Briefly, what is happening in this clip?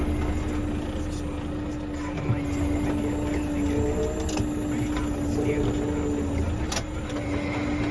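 John Deere tractor engine running steadily, heard from inside the cab, with a steady droning hum over a low rumble while the front loader works a wrapped silage bale. A few light knocks come through.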